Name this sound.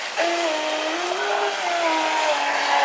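model boat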